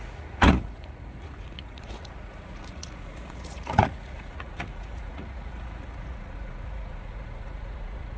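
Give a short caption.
Two sharp clicks of a car's interior latch or handle being worked.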